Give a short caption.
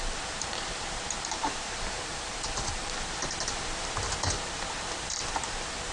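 Computer keyboard keys tapped in short, scattered groups.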